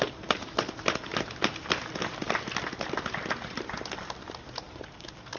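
Small crowd applauding, the separate hand claps distinct, thinning out over the last couple of seconds.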